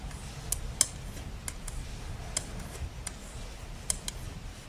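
Knit Pro 5 mm knitting needles clicking faintly against each other while a row is purled, about ten light, irregular clicks.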